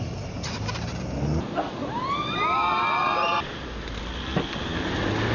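Off-road 4x4 engines running and revving on a muddy track. A bit past halfway through, a high-pitched wail rises, holds for about a second and a half, then cuts off suddenly.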